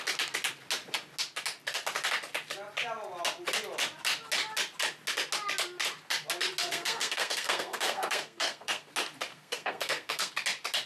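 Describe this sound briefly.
Pomegranates being broken open by hand and their seeds knocked out into metal bowls.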